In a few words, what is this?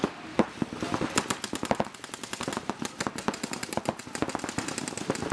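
paintball marker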